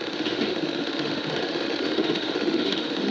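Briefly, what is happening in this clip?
8mm film projector running: a steady, rapid mechanical clatter with fine even ticking.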